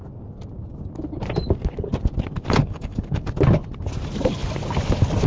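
Handling noises at a kitchen counter: banana leaves and a towel rustling and patting, then a microfibre cloth rubbing over a clear plastic container, with scattered light clicks and a couple of louder knocks.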